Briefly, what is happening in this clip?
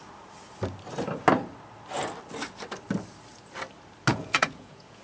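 Old wooden axe handles handled on wooden deck boards.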